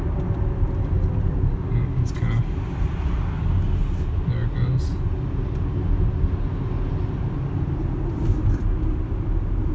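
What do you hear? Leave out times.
Road and tyre noise inside the cabin of a Tesla Model X electric SUV cruising on a highway.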